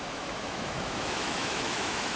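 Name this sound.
ocean waves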